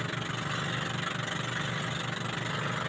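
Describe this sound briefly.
Engine of a motorised wooden bangka boat running steadily under way, an even, unchanging drone.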